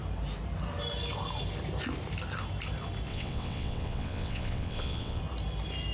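Close-up mouth sounds of a person biting and chewing fried chicken: short, irregular wet clicks and smacks over a steady low hum.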